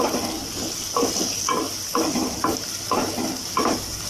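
Spatula stirring and scraping sliced onions, garlic and dried red chillies around a metal kadhai, about two strokes a second, over a steady sizzle as they fry lightly in oil.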